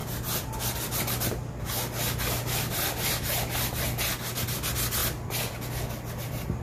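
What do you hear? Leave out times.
Fingers rubbing white chalk into black poster board to blend it: a faint, soft rubbing in quick, repeated strokes, with two brief pauses.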